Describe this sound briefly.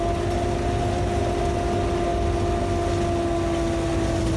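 Sherp amphibious ATV's Kubota diesel engine and drivetrain running steadily, heard from inside the cab as it moves through lake water, with a constant mid-pitched whine over a low rumble.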